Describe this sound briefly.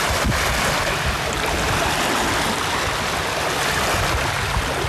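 Small waves lapping and washing onto a pebbly shore among rocks.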